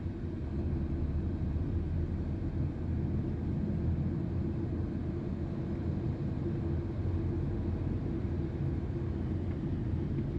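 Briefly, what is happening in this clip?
Steady low rumble of a car's road and engine noise, heard from inside the moving car's cabin.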